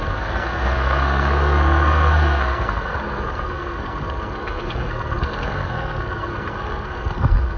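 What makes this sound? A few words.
car engine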